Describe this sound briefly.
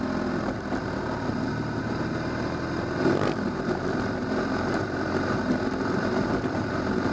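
Motorcycle engine running steadily while riding on a gravel road, with small changes in pitch and a few short knocks.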